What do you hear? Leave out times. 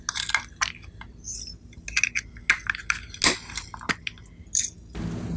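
Small plastic packets being cracked open and handled over a bowl of slime: a quick series of crackles and clicks.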